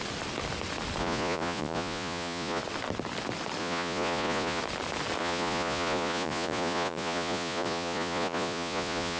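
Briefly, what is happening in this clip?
Typhoon rain falling steadily, a dense hiss full of close drops ticking.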